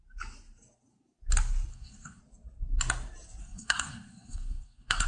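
Computer mouse clicking: four sharp clicks about a second apart.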